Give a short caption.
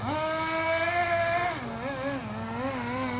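HPI nitro RC car's small glow-fuel engine running at high revs with short dips in speed.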